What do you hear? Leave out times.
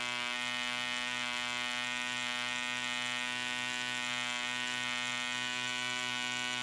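A David Owen Mate 2cc model diesel engine running steadily at one even pitch, its propeller turning.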